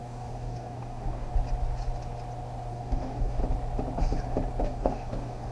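Scattered light clicks and taps of metal transmission parts being handled and worked loose during a 68RFE teardown, over a steady low hum.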